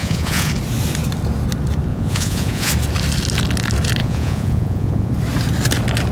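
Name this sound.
bait tray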